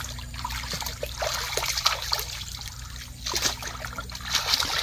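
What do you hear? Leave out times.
Water sloshing and splashing in irregular strokes as hands wash a skinned crocodile carcass in a shallow stream.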